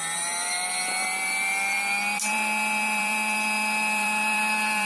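Surpass Hobby Rocket 4092 1650KV brushless motor spinning with no load: a smooth whine that rises in pitch as it winds up to full throttle over the first couple of seconds, then holds steady. A single short click about two and a half seconds in.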